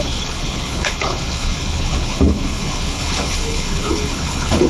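Glass bottles and glasses handled on a soda stall counter: two light clinks about a second in and a duller knock a little later, over a steady background hum.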